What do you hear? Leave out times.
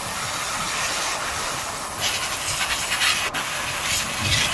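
Airbrush spraying paint: a faint, steady airy hiss.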